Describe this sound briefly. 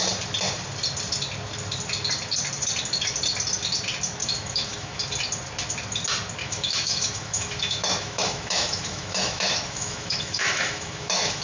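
Garlic frying in oil in a metal wok with a steady sizzle, while a metal ladle clinks and scrapes against the wok.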